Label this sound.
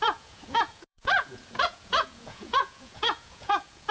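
animal calls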